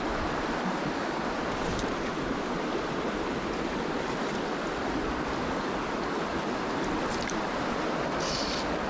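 Shallow stream running over rocks in riffles: a steady rushing of water.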